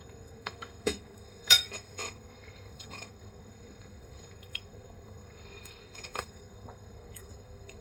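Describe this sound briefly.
A person eating noodles with a fork from a ceramic bowl: quiet chewing and scattered clinks and scrapes of the fork against the bowl.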